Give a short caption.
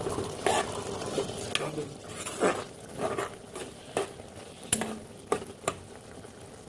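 Spices sizzling in hot oil in a steel pan while a wooden spatula stirs and scrapes them.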